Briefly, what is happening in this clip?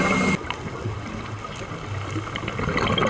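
Scuba diver's regulator breathing heard underwater.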